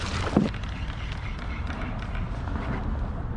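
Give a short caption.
Wind rumbling on the microphone and water against a kayak, with a few small knocks.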